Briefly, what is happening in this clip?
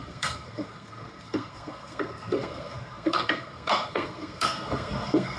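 Hand screwdriver tightening a screw into a particleboard desk frame.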